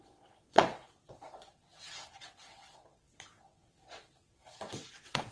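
Close-up eating sounds: a person chewing with irregular wet clicks and smacks. The loudest is a sharp click about half a second in, with a cluster of them near the end.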